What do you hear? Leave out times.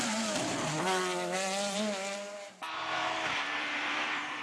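Rally cars driven flat out on a tarmac stage, one after another, engines revving high and dropping repeatedly through gear changes and lifts, with tyre squeal as they corner.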